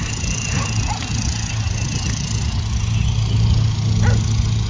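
Riding lawn mower engines running steadily in the distance as a low, even hum, with a short faint yelp about four seconds in.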